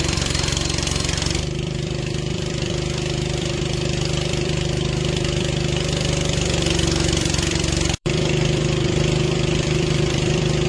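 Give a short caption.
Engine of a towable boom lift running steadily, its note shifting several times as the hydraulics raise and swing the boom.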